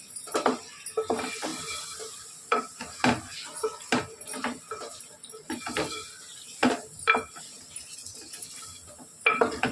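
Metal spoon knocking and scraping against a cooking pot as chicken is stirred into the masala, in irregular clinks, with a faint sizzle underneath.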